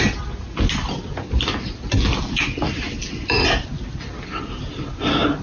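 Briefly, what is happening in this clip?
Eating Cap'n Crunch Berries cereal in milk: a spoon knocking against a glass bowl and the cereal being chewed, heard as about nine short, irregular clicks and crunches.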